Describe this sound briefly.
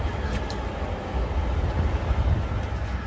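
Diesel train engine running with a deep, steady low rumble.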